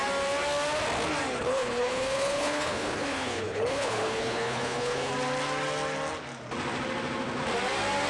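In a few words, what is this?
race car engine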